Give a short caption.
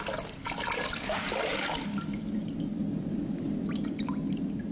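Wet squelching and sloshing as hands squeeze and knead a wet mass in a basin.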